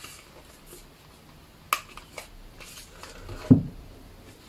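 A thick cardboard board book being handled and set down: a sharp tap about two seconds in, a lighter one just after, then a dull thump near four seconds as the book is laid flat on the table.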